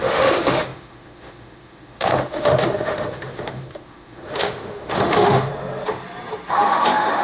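A VHS cassette being pushed into the front slot of a Sony SVO-2000 S-VHS deck: clicks and knocks as it goes in and is taken down, the loudest about five seconds in. Then, over the last second, the deck's loading mechanism whirs steadily.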